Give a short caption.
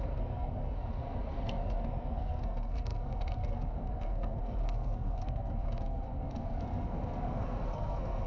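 Bicycle riding along a gravel path: a steady low rumble of tyres rolling over gravel, with many scattered sharp clicks and ticks throughout.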